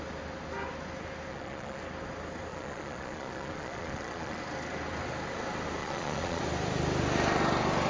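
Motor vehicle running with road noise, a steady low engine rumble under a rushing hiss that grows louder past the middle and eases near the end.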